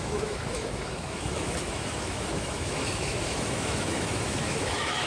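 A steady rushing noise with a low rumble, which swells briefly near the end.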